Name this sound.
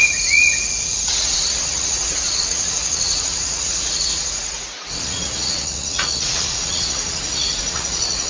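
insects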